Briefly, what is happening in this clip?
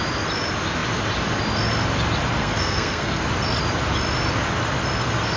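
Distant jet airliner (Boeing 757) passing high overhead.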